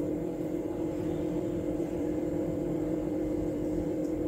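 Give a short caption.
A steady electrical hum with a faint hiss, holding one unchanging drone throughout, with no distinct knocks or clicks.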